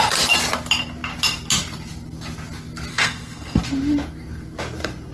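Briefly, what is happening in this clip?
Dishes and cutlery clinking and clattering as things are cleared off a kitchen counter.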